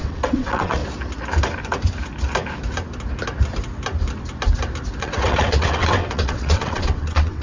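Irregular light clicks and taps of a metal measuring cup knocking against the steel #10 can and the rim of a small glass jar while thick cheese sauce is scooped and poured.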